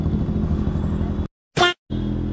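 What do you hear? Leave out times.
Motorcycle engine running at a steady note through several quick cuts, its pitch different in each clip.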